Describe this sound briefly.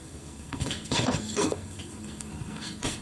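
A bone folder working along the edge of a steel ruler and over leather.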